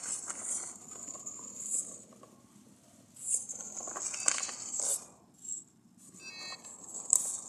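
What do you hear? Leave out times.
Electric drive motors of a six-wheeled rover robot whining in spells as it is driven against a stack of firewood logs, with the wheels scraping and crunching on the bark and ground.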